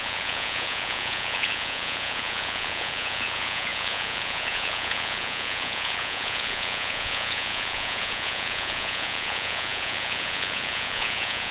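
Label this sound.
ambient noise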